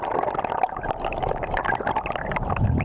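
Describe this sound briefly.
Water heard through an underwater camera: gurgling and bubbling with a dense crackle of sharp clicks.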